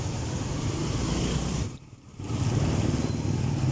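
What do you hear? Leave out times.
Motorcycle engine running steadily while riding, with wind and road noise from the wet street.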